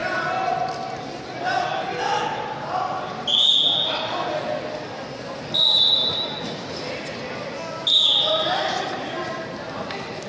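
Wrestling shoes squeaking sharply on the mat three times, each squeak under a second and a couple of seconds apart, as the wrestlers shift their feet. Shouting voices echo through the hall around them.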